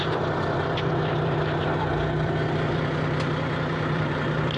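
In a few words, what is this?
boat engine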